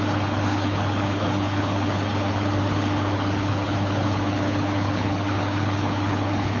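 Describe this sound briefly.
Steady machine drone with a strong low hum, from ground equipment running in an aircraft hangar.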